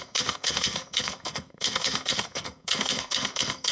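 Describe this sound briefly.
Rapid key clicks in quick runs of several strokes with short pauses, as in fast typing on a keyboard.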